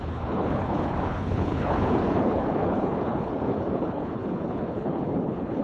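Wind rushing and buffeting against a microphone on a moving motorcycle, a steady loud noise, with the motorcycle's engine and road noise mixed underneath.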